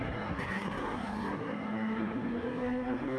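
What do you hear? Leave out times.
Porsche 911 RSR's flat-six engine at racing speed, heard from inside the cabin.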